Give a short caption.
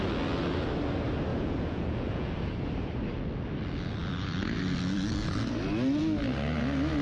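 A 450-class motocross bike's engine, recorded on board while racing. It revs up and falls back again and again as the rider accelerates, shifts and rolls off for jumps and turns.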